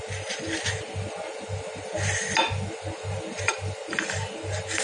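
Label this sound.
clicks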